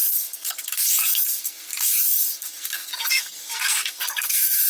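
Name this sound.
power drill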